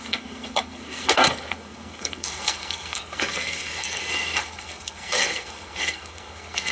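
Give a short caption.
Metal tools and parts clinking and knocking in scattered, irregular taps, with a few louder knocks, over a faint low steady hum.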